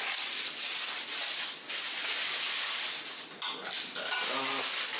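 Tissue paper rustling and crinkling as it is handled and wrapped around an object by hand.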